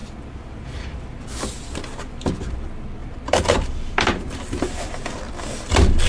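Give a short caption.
Hands tearing open a small sealed cardboard trading-card box: the seal sticker tears and cardboard and plastic rustle in short, irregular bursts.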